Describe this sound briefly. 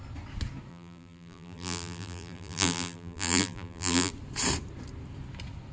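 A person slurping soba noodles.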